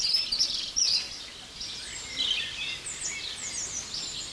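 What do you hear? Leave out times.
Small birds chirping: many short, high calls overlapping one another over a faint steady hiss.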